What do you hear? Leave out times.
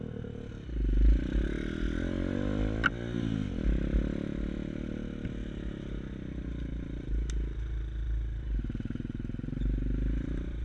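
Xmotos XB33 140cc pit bike's single-cylinder four-stroke engine revving up and dropping back again and again as it is ridden over rough ground, with rattling from the bike.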